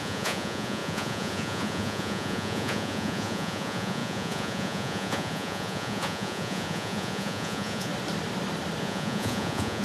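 Steady hiss of a self-serve car wash's high-pressure spray wand, with a few sharp ticks scattered through it.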